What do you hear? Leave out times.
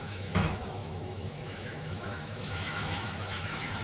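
Plates and dishes clinking lightly a few times as food is picked from them by hand.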